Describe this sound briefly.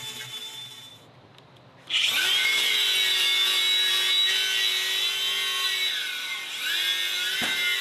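Cordless angle grinder fitted with a wire brush, scouring rust and old paint off a steel wagon wheel rim. After a stretch of grinding fades out.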